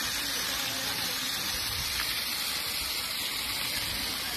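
A steady hiss of outdoor background noise, even throughout with no distinct events.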